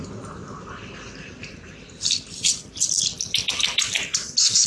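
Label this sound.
baby monkey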